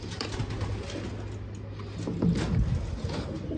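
Pigeons cooing in low, repeated calls, with a sharp knock about half a second in.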